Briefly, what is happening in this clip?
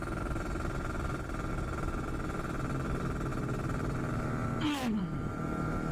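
Kawasaki Ninja RR two-stroke single-cylinder motorcycle engine running at a steady, easy pace while riding, with wind noise on the microphone; the engine is being eased to let it cool after hard running.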